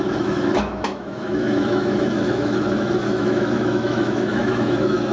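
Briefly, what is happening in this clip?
1949 Maytag AMP automatic washer being advanced into its spin-drain: the motor hums.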